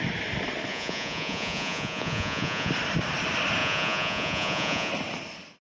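Wind buffeting the microphone over a steady rush of traffic. Cars pass on a wet road, and the tyre hiss swells about halfway through, then everything cuts off suddenly near the end.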